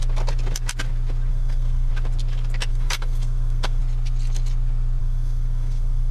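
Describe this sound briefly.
Clicks and light rattles of a boombox's circuit board, wires and plastic case being handled and fitted back together, over a steady low electrical hum.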